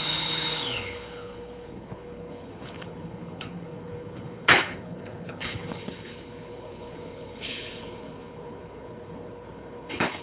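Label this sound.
faucet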